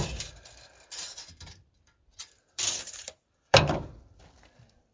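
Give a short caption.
Scattered handling noises as tools and metal parts are moved: light clicks, scrapes and rustling.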